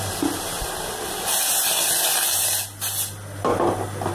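Milk tea boiling in a stainless steel saucepan over a gas burner: a steady hiss that swells louder for about a second and a half in the middle, with a couple of brief knocks.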